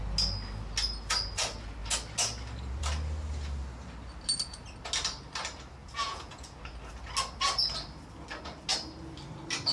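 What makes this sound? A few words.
knocking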